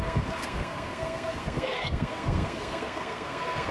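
Steady high whine of aircraft turbine engines running on the ground, with gusts of wind buffeting the microphone, strongest in the first two seconds or so.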